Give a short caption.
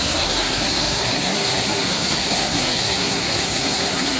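Flash floodwater rushing down a wadi in spate: a steady, unbroken rush of water noise with a low rumble underneath.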